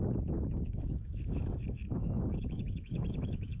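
Strong wind buffeting the microphone over choppy water, with short high bird chirps through the middle.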